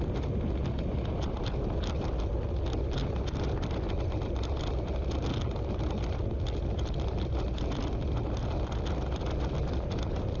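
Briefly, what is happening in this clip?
Wheeled dryland rig pulled by a dog team, rolling steadily with a continuous rumble and light rattling, and wind buffeting the microphone.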